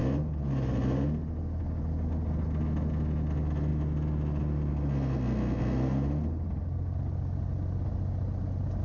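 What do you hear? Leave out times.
Rotax 582 two-cylinder two-stroke engine of an X-Air microlight, just started.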